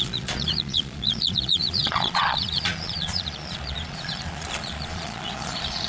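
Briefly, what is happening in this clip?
Baby chicks peeping.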